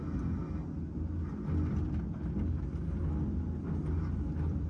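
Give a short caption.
Cat 568 log loader's diesel engine running steadily under load while its hydraulics work the grapple to pick up and swing pulp logs, with a few faint knocks.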